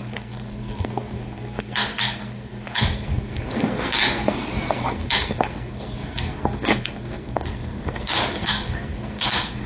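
A Dalmatian and a Chihuahua puppy play-biting and mouthing at each other: short, sharp scuffling and chomping noises come irregularly about once a second, over a faint steady low hum.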